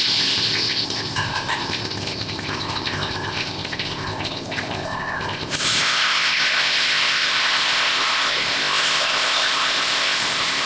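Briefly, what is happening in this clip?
Rohu fish pieces frying in hot oil in a steel karai.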